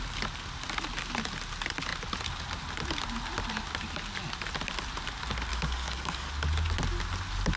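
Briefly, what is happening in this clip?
Rain falling, with many sharp, irregular drop strikes close by over a steady hiss.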